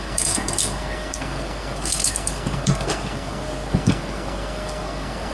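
Battered raw chicken wings being laid by hand into a non-stick air fryer basket: a few clusters of short, sharp clicks and light clatters with soft, wet sounds, about half a second, two seconds, three seconds and four seconds in.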